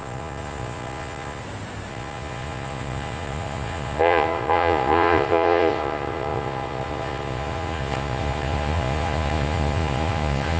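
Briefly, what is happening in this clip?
Diesel freight locomotive's air horn blowing two groups of about three short blasts.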